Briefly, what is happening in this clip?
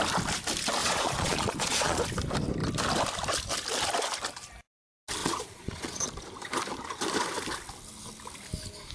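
Boston terrier pawing at the water in a plastic kiddie pool: irregular sloshing and splashing.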